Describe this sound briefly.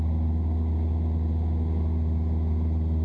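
Cessna 172's piston engine and propeller running at a steady power setting in flight, heard inside the cabin as an even, unchanging low drone.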